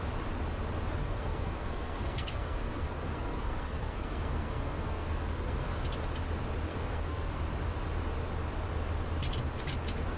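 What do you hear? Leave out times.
Steady flight-deck noise of a Boeing 737-800 in flight: a constant rush of airflow and engine noise over a low hum, with a few short, faint, high clicks scattered through it.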